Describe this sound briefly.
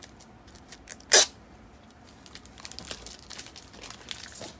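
Intermittent crinkling and rustling of handled packaging, with a few sharp clicks, two of them much louder than the rest.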